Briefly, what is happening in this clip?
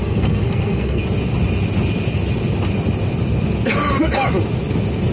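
Steady low rumble of a TGV Réseau high-speed train running, heard inside the passenger cabin.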